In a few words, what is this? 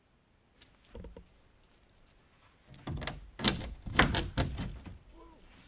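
boat hull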